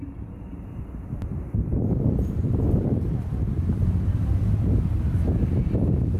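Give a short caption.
Wind buffeting the microphone.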